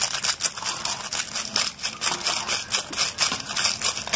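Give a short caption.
Dense, steady crackling and bubbling of a pot of water and vegetables boiling over a wood fire.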